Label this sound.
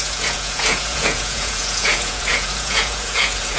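pepper mill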